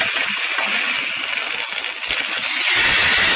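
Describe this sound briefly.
Dried pollack fillet sizzling in a hot oiled frying pan.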